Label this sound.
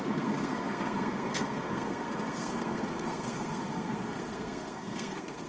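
vehicle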